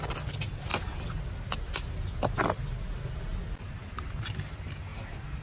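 A chicken egg being cracked: two sharp taps about a second apart, then softer clicks and crackles of the shell as it is pried open. A low steady rumble runs underneath.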